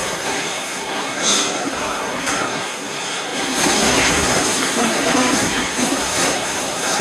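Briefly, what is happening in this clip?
Boxing sparring in a gym ring: irregular thuds of gloved punches and footsteps on the ring floor over steady room noise, with indistinct voices.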